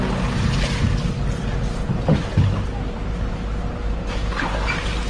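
A boat's engine running with a steady low rumble.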